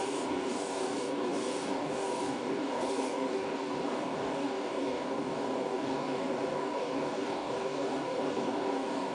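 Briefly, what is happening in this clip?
Airbrush spraying paint, a steady hiss that breaks off briefly again and again as the trigger is let go, over the constant hum of a small hobby air compressor.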